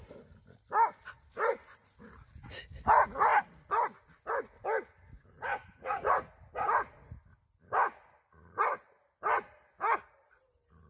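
A dog barking repeatedly at a cow: short sharp barks about one or two a second, some in quick pairs, with a brief lull about ten seconds in.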